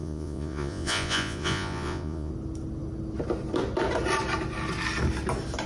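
Scattered clicks and light knocks as the power cord and plug are handled and fitted into the stainless-steel base of an Almond Cow milk maker, over a faint steady hum.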